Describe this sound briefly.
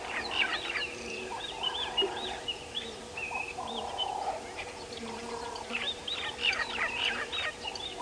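Egyptian geese calling.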